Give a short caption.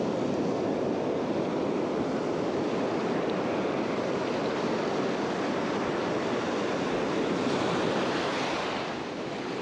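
Ocean surf breaking and washing up the beach in a steady rush of white water, with wind on the microphone.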